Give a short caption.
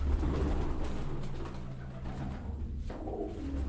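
Domestic pigeons cooing in a loft, with repeated low wavering calls.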